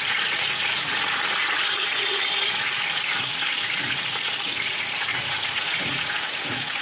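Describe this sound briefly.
Freshly washed basmati rice sizzling and crackling in hot oil with fried onions in a steel pot, the sizzle slowly dying down.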